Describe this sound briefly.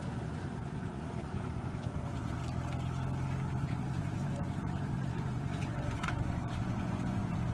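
Heavy truck engine running steadily at low speed under load.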